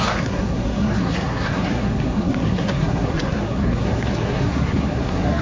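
A dolphin surfacing and blowing through its blowhole: one short, sharp exhale at the very start, followed by faint steady wind and water noise.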